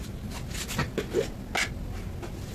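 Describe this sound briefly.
A handful of light, separate knocks and clicks of wooden boards and small objects being handled and set down on a wooden workbench, over a faint steady background hum.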